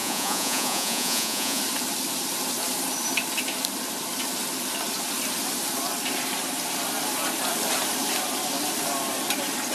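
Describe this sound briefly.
Mud crab pieces boiling hard in a wok, giving a steady rushing bubble, with a few light clicks and voices in the background.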